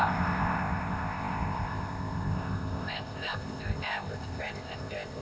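Low, steady wind rumble on the microphone, with faint distant voices a few times.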